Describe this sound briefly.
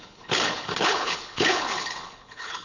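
Impact wrench driving the clutch puller bolt, in several short hammering bursts.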